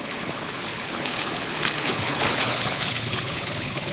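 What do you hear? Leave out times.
A Talbot car driving up slowly, its engine and tyre noise growing steadily louder as it approaches.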